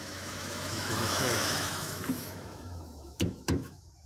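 A swell of rushing noise lasting about two and a half seconds, then two sharp knocks about a third of a second apart as the car's raised bonnet is handled.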